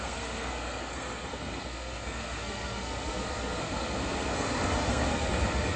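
Ocean surf breaking and washing up a pebbly beach: a steady rushing noise that swells about three and a half to four and a half seconds in.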